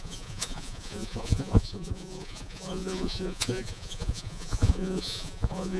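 Voices talking at close range. Several sharp knocks come from handheld microphones being bumped and handled, over a low rumble of handling and wind on the microphones.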